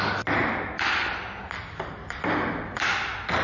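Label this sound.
ping pong ball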